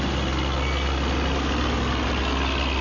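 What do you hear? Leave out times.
Cargo barge's diesel engine running steadily under load against the current, a low even drone over the rush of churned water.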